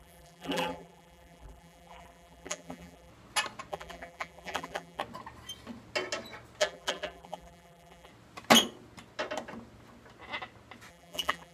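Hand and tool handling noises on a microwave oven's control board as its fuse is being pulled out: a string of sharp clicks, taps and scrapes, with a longer, louder scrape just under a second in and the loudest knock near nine seconds.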